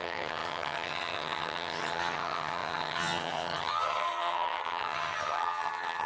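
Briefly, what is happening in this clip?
Volleyball rally in a large, echoing hall: sharp slaps of the ball being hit and bounced, short squeaks of sneakers on the wooden court, and a steady din of many players' and spectators' voices.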